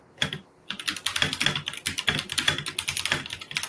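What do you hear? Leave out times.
Typing on a computer keyboard in quick runs of keystrokes with short pauses between them.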